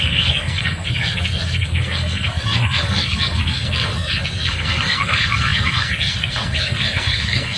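Small birds chirping continuously over a steady low rumble, with one sharp click at the very start.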